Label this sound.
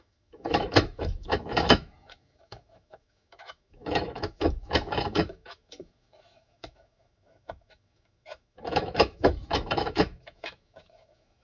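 ratchet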